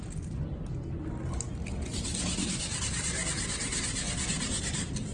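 Hand rubbing the stainless steel shell of an aftermarket muffler with a small abrasive pad to work out scratches. It is a fast, scratchy rubbing that starts about two seconds in and keeps on steadily.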